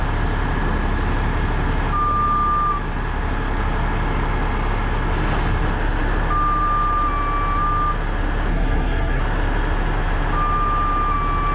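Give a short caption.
Heavy rotator tow truck running steadily while its winch is worked.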